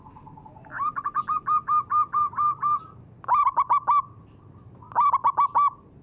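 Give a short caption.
Zebra doves (perkutut) cooing.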